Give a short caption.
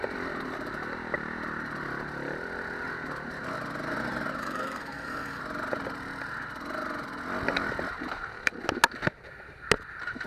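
Two-stroke Husqvarna 300 TE enduro motorcycle engine revving up and down under load while climbing over rocks, with sharp knocks and clatter from the bike striking stones.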